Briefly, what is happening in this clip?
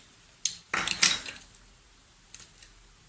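Scattered small clicks and rustles of hands handling plastic circuit component blocks, wires and a small buzzer on a wooden table.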